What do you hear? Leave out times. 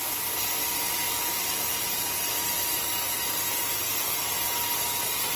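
Homemade band sawmill running steadily, its blade cutting lengthwise through a teak log, with a faint steady whine.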